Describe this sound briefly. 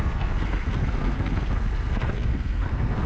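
1978 Corvette pace car's V8 cruising at a steady highway speed, heard from inside the cabin: a steady low drone mixed with wind and road noise.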